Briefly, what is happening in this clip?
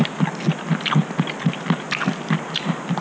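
An orange being peeled by hand.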